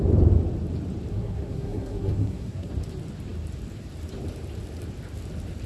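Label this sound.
thunderstorm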